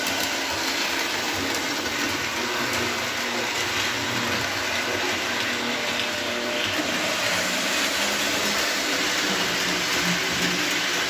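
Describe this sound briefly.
Lionel postwar 2383 F3 diesel's single motor running steadily with its gear growl, and the wheels rolling on three-rail tubular track as it pulls passenger coaches.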